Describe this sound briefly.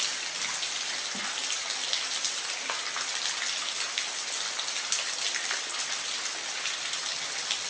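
Steady soft rain: an even hiss with scattered single drops ticking sharply close by.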